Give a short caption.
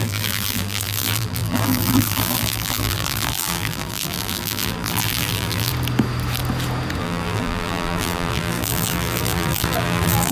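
Clear plastic wrap and packing tape crinkling and tearing as a taped cardboard box is pulled open by hand, in irregular crackles and rustles.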